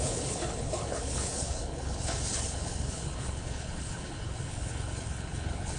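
Steady low rumble of distant vehicles with a faint hiss above it, and a small click near the end.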